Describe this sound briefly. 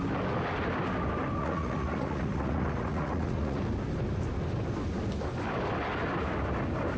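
A deep steady rumble with faint wavering tones over it gives way to thunder: three long claps.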